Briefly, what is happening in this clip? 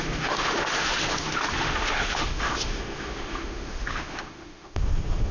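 Fish thrashing and splashing in shallow muddy water, with irregular wet slaps and splashes over a steady low hum.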